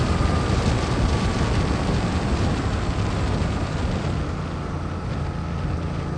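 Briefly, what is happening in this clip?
Royal Enfield Continental GT 650 parallel-twin engine running at high road speed under heavy wind rush.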